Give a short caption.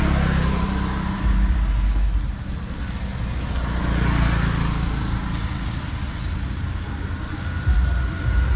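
Road traffic passing close by: several vehicles go by one after another, each swelling and fading, over a steady low rumble.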